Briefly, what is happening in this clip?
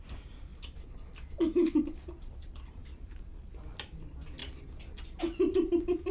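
Eating sounds: a run of small clicks and crackles from hands picking apart a seafood boil of crab legs and shrimp, with chewing.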